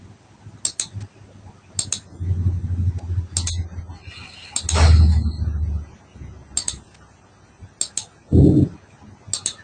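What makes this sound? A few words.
computer mouse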